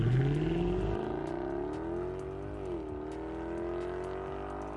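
Mercedes-Benz CLK63 AMG Black Series's 6.2-litre V8 exhaust under hard acceleration as the car pulls away: the engine note rises steeply, drops at an upshift about three seconds in, then climbs again, fading as the car draws away.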